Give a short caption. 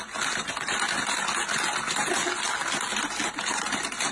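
Hungry Hungry Hippos board game clattering fast and continuously as hands hammer the plastic hippo levers.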